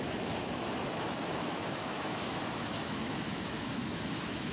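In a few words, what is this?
ocean waves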